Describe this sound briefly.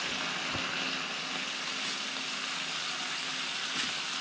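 Bacon sizzling steadily in a non-stick frying pan over a portable butane camping stove, with a few soft knocks of the pan and tongs.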